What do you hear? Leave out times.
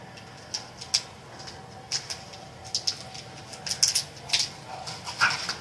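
Small clicks and rustles of a plastic bag being handled as tiny diamond-painting drills are poured into a small bottle.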